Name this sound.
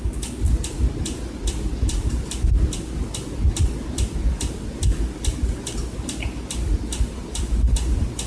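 ticking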